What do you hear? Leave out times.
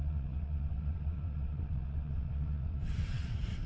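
Freight train cars rolling past with a steady low rumble.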